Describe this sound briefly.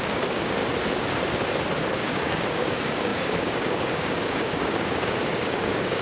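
Steady, unbroken rushing noise at an even level, with no speech and no distinct events.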